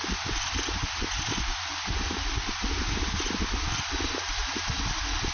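Cessna 172S's Lycoming IO-360 four-cylinder engine running at taxi power: a steady low rumble under an even hiss.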